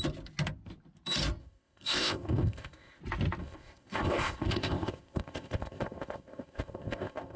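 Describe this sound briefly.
Irregular knocks, clunks and rattles of hands working in a cramped wiring compartment, pulling bundles of wires and loosening the ground wire's terminal on an RV distribution panel.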